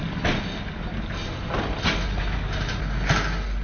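Wire shopping trolley rolling and rattling as it is pushed along, with a few sharper clatters at irregular moments.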